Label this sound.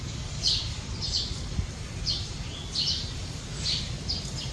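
birds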